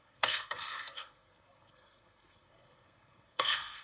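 A metal utensil scraping and clinking against a stainless steel pot of caramel syrup in two short bouts, one about half a second in and one near the end.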